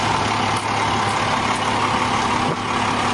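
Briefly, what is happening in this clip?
Two knocks from the truck's cab door.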